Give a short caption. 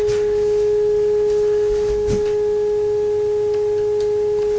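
Steady pure tone of about 430 Hz from the Uniden 2020 transceiver's receiver.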